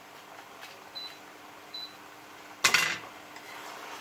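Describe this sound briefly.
Boiled macaroni being stirred with a wooden spoon in a metal cooking pot as masala is mixed in.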